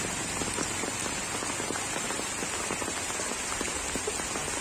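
Steady rain falling, with many separate drops striking close by over an even hiss.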